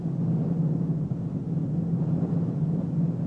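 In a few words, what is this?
boat engine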